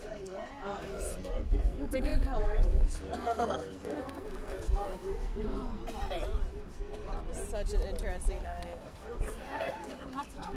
B St, San Rafael, CA, USA - rap battle and conversation
outside libation bottleshop in downtown san rafael. rap battle between local guys. some of them smoke weed. a few separate individuals talk about what it's like to work nearby.